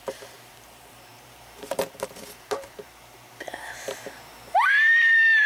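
A girl's high-pitched scream, held for about a second near the end, rising at the start and dropping away as it ends. Before it, a few light knocks of plastic toy figures being handled.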